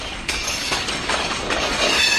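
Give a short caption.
Loaded pulpwood freight cars rolling past, their steel wheels clanking over the rails.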